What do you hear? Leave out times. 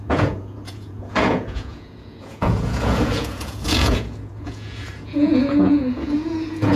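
Kitchen handling sounds: several separate knocks and bumps, like cupboard doors, a drawer or a bin lid being moved and shut.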